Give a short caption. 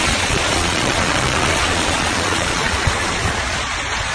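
Steady rushing noise of wind and water in a storm.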